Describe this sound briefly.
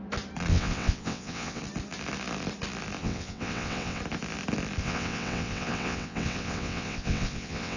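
Electric arc welding on galvanized steel Unistrut channel.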